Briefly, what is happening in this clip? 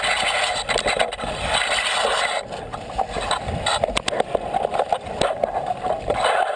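Bicycle ridden over a rough, rocky dirt trail: continuous rattling, knocking and scraping from the jolts of the bike and its mounted camera.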